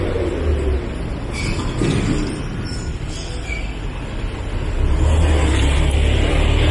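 Road traffic: a steady low rumble of passing vehicles that grows louder about four and a half seconds in.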